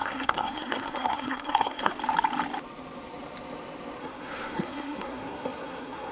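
Single-serve pod coffee maker pouring a stream of coffee into a ceramic mug, splashing and gurgling. It cuts off abruptly about three seconds in, leaving a quieter stretch with a brief sip from the mug.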